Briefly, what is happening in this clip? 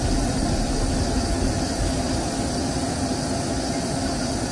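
Steady mechanical hum of a Doosan CNC lathe running, with a high hiss over it and no change in pitch.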